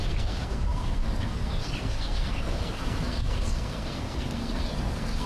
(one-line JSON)
{"title": "山水里, Magong City - Waterfront Park", "date": "2014-10-23 16:18:00", "description": "Birds singing, Traffic Sound\nZoom H6 Rode NT4", "latitude": "23.51", "longitude": "119.59", "altitude": "7", "timezone": "Asia/Taipei"}